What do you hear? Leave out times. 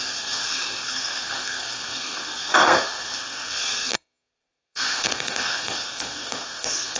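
A steady sizzling hiss of cooking, with a single clink and a short scrape.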